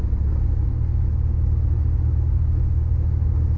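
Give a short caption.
Light aircraft's piston engine running steadily, heard loud inside the cockpit.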